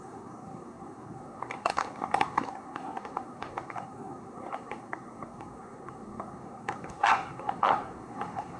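Plastic cup's sealing film crackling and clicking as a silicone drinking straw is pressed against it to push through, ending in two loud sharp snaps about half a second apart.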